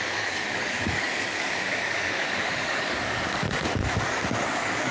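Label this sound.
stream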